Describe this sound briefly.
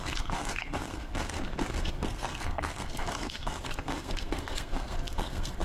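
Close-miked biting and chewing of a crisp wafer ice-cream cone: dense, irregular crunching and crackling throughout.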